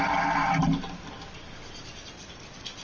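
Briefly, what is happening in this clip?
A short knock.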